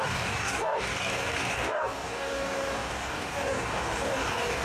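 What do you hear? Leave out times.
Flatbed tow truck's engine running steadily while its winch drags a pickup up the tilted bed.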